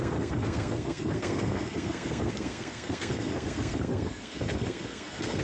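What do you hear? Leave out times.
Hazara Express passenger train running along the track, heard from the carriage: a steady rumble of wheels on rails with irregular clacks, and wind on the microphone.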